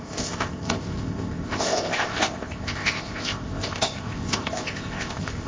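Metal ladle knocking and scraping against the side of a metal soup pot as soup vegetables are scooped out, a series of short irregular clinks over a low steady hum.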